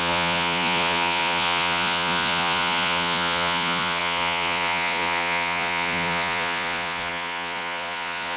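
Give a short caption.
Steady hiss of steam escaping from steam rollers and traction engines standing in steam.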